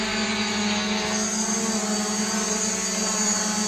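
DJI Mavic Pro quadcopter hovering in place, its propellers and motors giving a steady, even hum.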